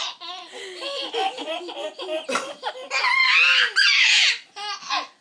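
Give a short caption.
Baby laughing hard in repeated belly laughs, in short bursts with brief gaps.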